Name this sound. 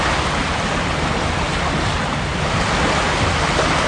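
waves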